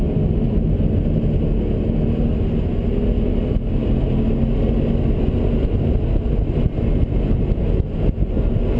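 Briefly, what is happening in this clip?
Car engine heard from inside the cabin at track speed, under a steady wash of wind and tyre noise.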